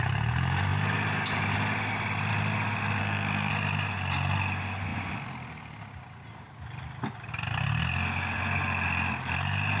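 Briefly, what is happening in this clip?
Kubota L4018 tractor's diesel engine working under load as its front blade pushes soil. It rises in loudness and pitch.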